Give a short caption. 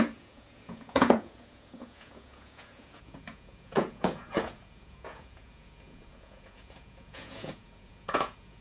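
Sharp clicks and knocks of hard plastic being handled: a clip-lock food container's lid and a flour canister's screw lid taken off and set down on a table, in short clusters of two or three.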